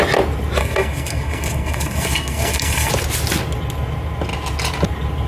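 Cardboard box wrapped in plastic being grabbed and slid aside: a few rustles and knocks in the first second, then faint scattered clicks.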